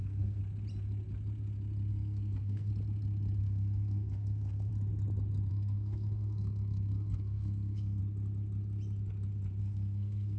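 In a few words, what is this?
car engine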